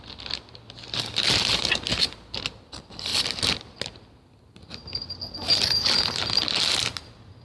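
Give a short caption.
Plastic bag crinkling and rustling in several bursts as homemade slime is poured into it.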